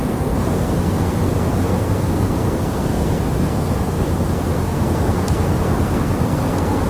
Stogi, Danzig, Polen - Stogi Plaza near Gdansk - signals of faraway cranes disembarking vessels early in the morning
Stogi Plaza near Gdansk - signals of faraway cranes disembarking vessels early in the morning. [I used Olympus LS-11 for recording]
Gdańsk, Poland